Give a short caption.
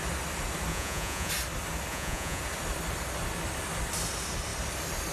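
Corrugated carton machinery and its board stacker running: a loud, steady mechanical noise with a low hum as the sheets feed through, broken by a few sharp clicks.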